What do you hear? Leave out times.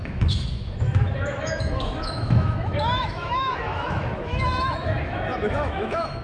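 Basketball game in a gym: the ball bouncing on the hardwood court and sneakers squeaking in short bursts, over crowd voices echoing in the hall.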